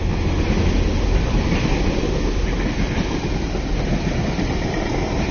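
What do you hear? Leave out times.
GO Transit bilevel passenger coaches rolling past at close range.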